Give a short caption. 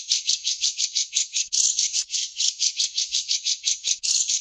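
Insect trilling loudly, a fast, even, high-pitched pulsed buzz that keeps going and breaks off briefly a few times.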